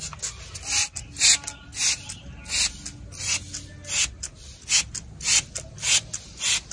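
Hand trigger spray bottle squirting oil onto a tractor's rear hitch linkage: short hissing spurts, about two a second, over a low steady hum.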